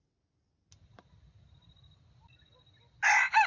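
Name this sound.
rooster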